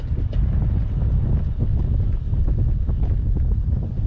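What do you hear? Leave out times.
Wind buffeting the microphone in a heavy, gusty rumble, as when moving at speed outdoors.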